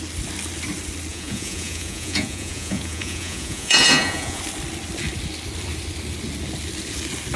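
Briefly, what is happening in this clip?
Food sizzling faintly over an open wood fire, with small scattered crackles.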